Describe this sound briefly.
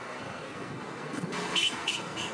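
Roadside traffic noise with vehicles passing and horns sounding now and then.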